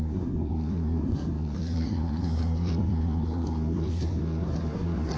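Loud, steady low rumble filling the air outdoors, a strange sky sound which the local government put down to a ruptured gas line about four miles away.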